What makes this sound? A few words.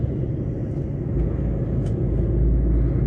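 truck engine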